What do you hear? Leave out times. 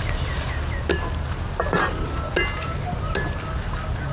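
Sliced pig stomach stir-frying in a wok with a steady sizzle.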